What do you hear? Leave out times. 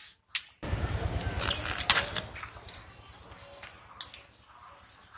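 Scattered sharp clicks and scraping as stinging catfish are scraped and cut with a knife against a boti blade.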